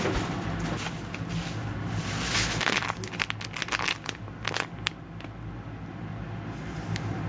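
A plastic seasoning pouch crinkling and crackling in the hand while its contents are poured into a rice cooker's inner pot. There is a run of sharp crackles from about a third of the way in, over a steady low hum.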